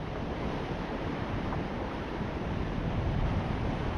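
Shallow surf washing in over the sand, a steady wash of water, with wind rumbling on the microphone.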